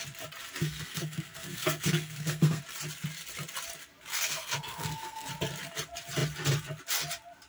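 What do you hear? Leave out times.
Aluminium foil crinkling and rustling as it is folded and pressed around a whole chicken by hand, in a continuous run of small crackles.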